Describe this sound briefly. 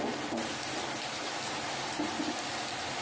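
Boiled beef pieces, onions, capsicum and green chillies sizzling steadily in oil in a flat pan.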